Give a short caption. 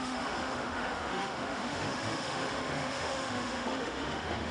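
Amtrak passenger train passing close by.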